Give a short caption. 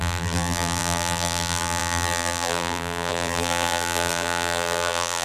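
Radio-controlled airboats' propeller motors whining.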